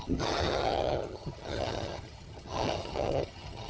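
A hiker breathing hard while climbing, about one heavy breath a second, with footsteps on the trail.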